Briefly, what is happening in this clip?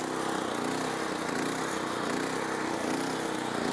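Small gasoline engine of a walk-behind reaper-windrower running under load as it cuts and windrows tall mombaça grass.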